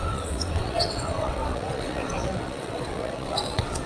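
A football being kicked and bouncing on a hard outdoor court: a few sharp thuds, one about a second in and another near the end.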